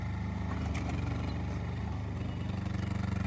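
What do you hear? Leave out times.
Small engine of a Worky Quad WX15 compact skid steer loader running steadily, with a few faint knocks.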